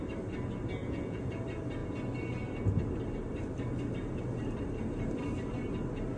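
Steady road and engine noise heard inside the cabin of a Toyota Land Cruiser 4x4 driving at speed, with a brief low thump about two and a half seconds in.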